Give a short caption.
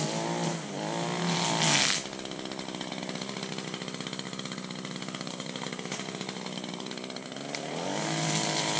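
Gas string trimmer running and cutting grass and weeds, its engine revving up and down over and over as the throttle is worked.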